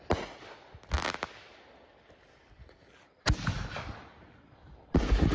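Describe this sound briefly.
Aerial firework shells from a homemade mortar rack going off.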